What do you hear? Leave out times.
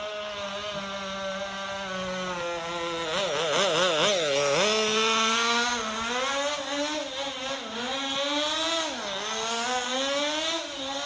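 Small nitro engine of a Sportwerks Chaos 1/16-scale RC buggy, revving up and down continuously as it is driven around the track.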